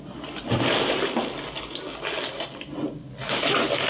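Cardboard shipping box and its packing being handled: irregular rustles, scrapes and small knocks of cardboard, with a brief lull about three seconds in.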